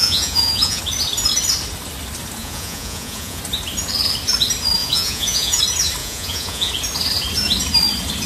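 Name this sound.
songbird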